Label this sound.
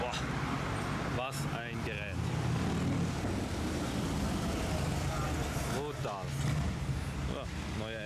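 car engine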